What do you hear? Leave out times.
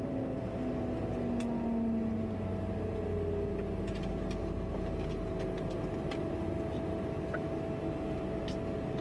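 Cabin sound of a Bombardier CRJ-200 taxiing on its rear-mounted GE CF34 turbofans at idle: a steady jet whine over a rumble.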